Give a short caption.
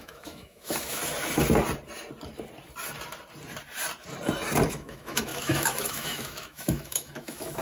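Cardboard box and packaging inserts being handled and moved: rustling, scraping and scattered knocks.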